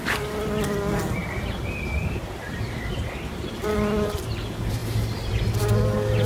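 A bumblebee buzzing faintly as it flies among rhododendron flowers, in a few short bouts: about half a second in, around three and a half seconds in and around five and a half seconds in.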